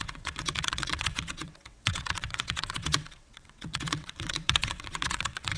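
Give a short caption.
Typing on a Redragon K556-RK mechanical keyboard with generic brown switches and round typewriter-style keycaps: rapid runs of key clacks with a few short pauses.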